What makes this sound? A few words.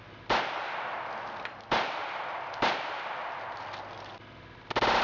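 pistol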